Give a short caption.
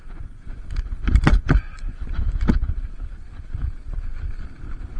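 Mountain bike descending a bumpy dirt trail: steady rumble of tyres on dirt and wind rush, with sharp knocks and rattles from the bike over bumps.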